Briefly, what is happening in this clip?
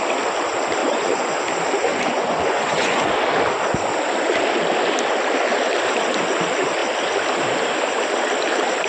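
Shallow rocky stream running over a riffle: a steady, even rush of flowing water.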